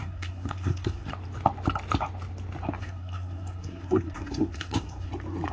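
A dachshund eating from a hand, chewing and licking, its mouth making many quick wet clicks and smacks.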